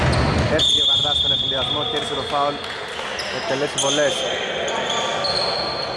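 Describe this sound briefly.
A basketball bouncing on an indoor court as players dribble and pass during a game, with players' voices calling out. The sound echoes in a large hall.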